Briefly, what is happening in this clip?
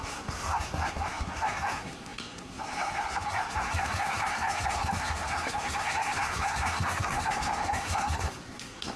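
Felt-tip marker scratching on paper in quick back-and-forth colouring strokes, in stretches broken by short pauses.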